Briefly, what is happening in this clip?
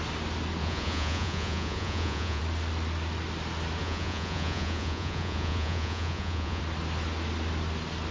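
Churning tailwater rushing around a drifting boat below a hydroelectric dam. Under it runs a low, steady drone whose pitch shifts a few times.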